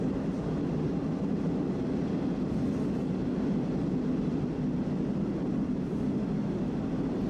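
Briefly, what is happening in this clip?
Moscow metro 81-765 'Oka' train running at a steady speed, heard from inside the car: an even, unbroken rumble of wheels and running gear on the rails.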